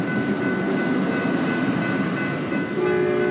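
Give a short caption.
Amtrak California bilevel passenger cars rolling past over the rails, with a train horn sounding several times.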